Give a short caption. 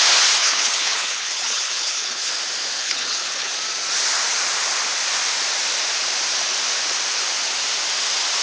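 Ocean surf breaking and washing up the beach.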